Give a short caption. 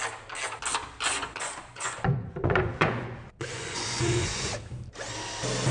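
Cordless drill driving screws into plywood boards in short bursts.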